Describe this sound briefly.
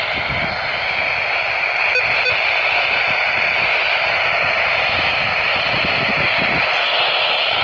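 Handheld Midland NOAA weather radio hissing with static on a weak signal that is barely coming through.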